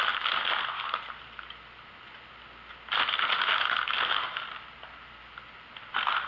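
Three bursts of crinkling and crackling, each a second or two long, as shredded cheese is pressed down onto twice-baked potato halves on a foil-lined baking sheet.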